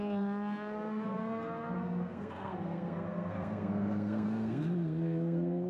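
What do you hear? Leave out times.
Honda Civic EG6's four-cylinder B16A VTEC engine at racing revs, its pitch climbing under acceleration and dropping several times as the car shifts and lifts off for corners.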